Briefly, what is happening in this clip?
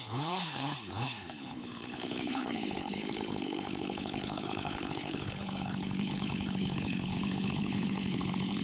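Two-stroke chainsaw starting up and revving in short bursts.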